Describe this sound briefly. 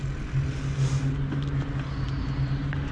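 Wind and road noise of a moving bicycle, picked up by a GoPro.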